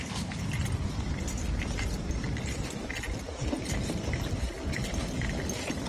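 Outdoor wind rumbling unevenly on a phone's microphone in gusty, rainy weather, with scattered faint light ticks over it.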